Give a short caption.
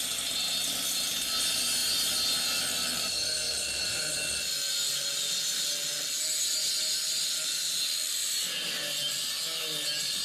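Angle grinder grinding the inside lip of a steel irrigation pipe smooth, metal on metal.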